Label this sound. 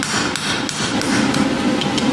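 hammer on anvil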